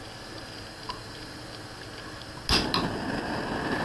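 A mini propane-butane canister stove's piezo igniter snaps once, near the end, and the burner lights on the first try, then runs with a steady hiss. Faint handling ticks come before it.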